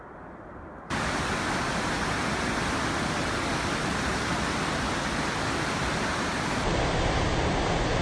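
Steady, muffled roar of a distant waterfall; about a second in it cuts suddenly to the much louder, full rush of whitewater rapids pouring between granite boulders, which steps up a little louder again past halfway.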